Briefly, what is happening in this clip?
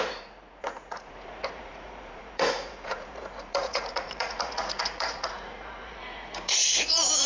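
Hard plastic toy figures knocking and clicking against each other and the tabletop as they are handled: scattered sharp clicks.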